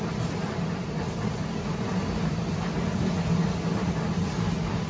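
Steady low rumble of a Tampa streetcar running along the street, heard from inside the wooden passenger car.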